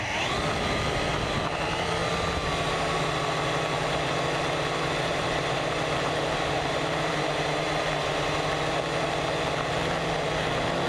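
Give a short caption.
Multirotor drone's electric motors and propellers whirring steadily, heard from the drone's own camera, the pitch dipping and shifting several times as the motors change speed.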